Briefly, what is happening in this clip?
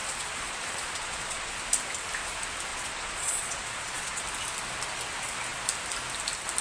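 Light rain falling on trees and leaves: a steady hiss with scattered individual drops ticking.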